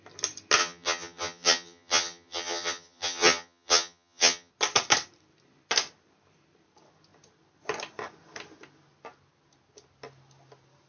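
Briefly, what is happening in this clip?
Plastic toys being handled and knocked against a hard surface.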